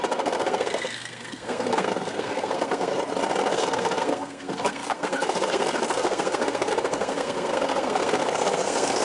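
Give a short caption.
Metal shopping cart rolling across a store floor, its wheels and wire basket rattling steadily, with a few brief pauses where it stops.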